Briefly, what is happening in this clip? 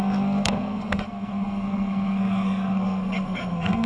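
Honda S2000's four-cylinder engine droning steadily at speed with the top down.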